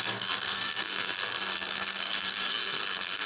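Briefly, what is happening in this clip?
MIG welder arc welding car-body sheet metal, crackling and hissing.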